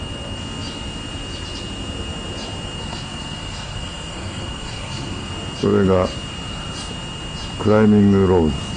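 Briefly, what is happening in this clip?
A person's voice in short utterances.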